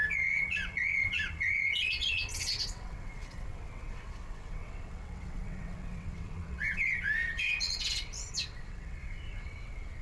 rue de la fontaine billenois, DIJON
birds early in the morning